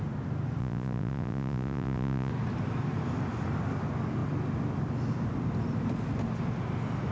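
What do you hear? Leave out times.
A steady low mechanical hum and rumble, even in level with no distinct events.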